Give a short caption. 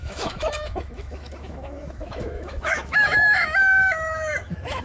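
Chickens clucking and calling around a chicken tractor.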